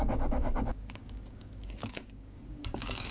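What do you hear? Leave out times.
Close-miked paper-craft sounds.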